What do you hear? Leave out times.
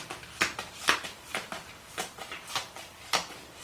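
A deck of tarot cards being shuffled by hand: a faint, quick run of soft card clicks.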